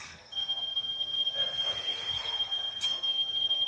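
Copenhagen Metro door-closing warning tone: one steady high-pitched tone that starts about half a second in and holds. A single sharp click comes about three seconds in.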